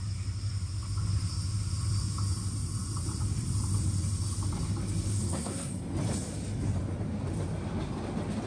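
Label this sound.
passenger train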